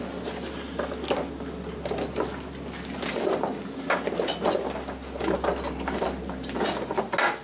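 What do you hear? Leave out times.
Steel tire chains clinking and rattling as they are pulled and worked over a tractor's rear tire, with scattered sharper clanks of the links. The handling is busiest through the first two-thirds.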